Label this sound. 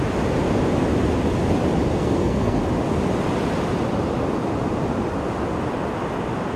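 ocean waves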